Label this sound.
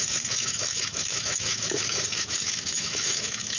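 hand saw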